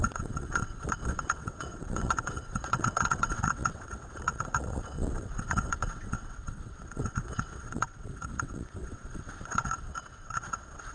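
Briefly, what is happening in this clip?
Mountain bike descending a rough dirt forest trail, heard from the rider's own bike: constant rattling and knocking of the bike over roots and bumps above a low rumble, with a steady high hum.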